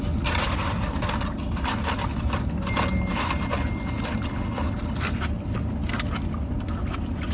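Small close-up eating sounds, including chewing, sipping a milkshake through a straw, and rustling of paper food wrappers, made up of many short clicks and rustles. Under them runs the steady low rumble of a car cabin.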